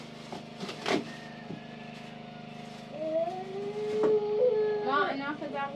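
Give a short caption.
A woman and a small child talking in high-pitched voices, over a steady low hum, with a few sharp knocks.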